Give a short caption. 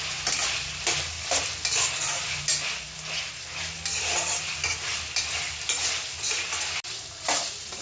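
Boiled mutton pieces frying in hot oil in a non-stick kadhai, sizzling steadily while a slotted metal spatula stirs them, with irregular short scrapes and clicks of the spatula against the pan.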